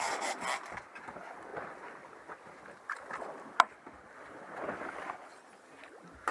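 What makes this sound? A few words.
water splashing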